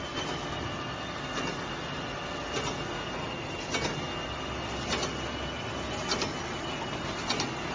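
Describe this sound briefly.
XY GU 388 automatic facial-tissue cube-box packing machine running.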